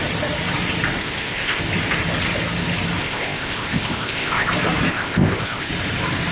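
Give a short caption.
Kitchen faucet running steadily into a sink while the pot and lid of a thermal cooker are washed under it, with a few knocks as the pieces are handled against the sink.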